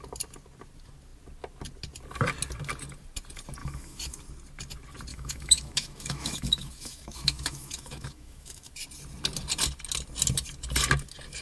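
Hands handling a small black plastic charging base and a thin wire, giving irregular clicks, taps and rustles as the wire is threaded through a hole in the base.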